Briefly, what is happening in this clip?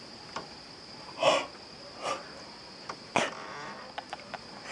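Night insects trilling steadily at a high pitch.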